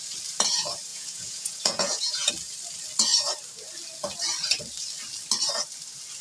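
Sliced onions sizzling in hot oil in a metal wok, stirred with a metal spoon that scrapes and knocks against the pan about once a second over a steady frying hiss.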